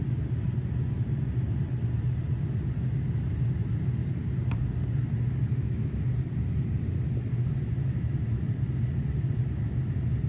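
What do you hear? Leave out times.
Steady low drone of a jet airliner's engines and rushing airflow, heard inside the passenger cabin during the descent.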